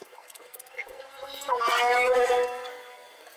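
A flying insect buzzing past close to the microphone: a steady high-pitched hum that swells about one and a half seconds in and fades away over about a second.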